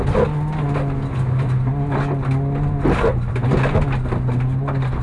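Ford Fiesta rally car's engine pulling at steady revs, heard from inside the stripped cabin, with frequent sharp knocks and rattles from the car running over the snowy, rough surface.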